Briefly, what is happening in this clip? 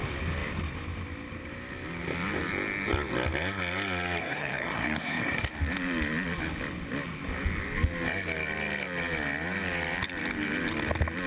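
Motocross bike engine heard from the rider's helmet, revving up and falling off again and again through the lap, with heavy wind buffeting on the microphone and occasional sharp knocks.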